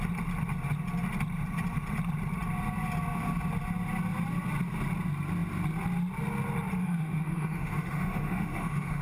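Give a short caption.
Ford Cortina speedway race car's engine running hard under load, heard from inside the cockpit. Its pitch dips and climbs again a few times as the throttle is lifted and reapplied through the turns.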